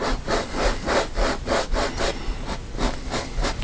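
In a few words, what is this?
paintbrush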